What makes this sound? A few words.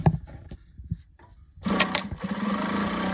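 sewing machine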